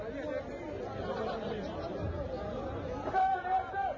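Protest crowd talking and shouting over one another, with a louder voice calling out near the end.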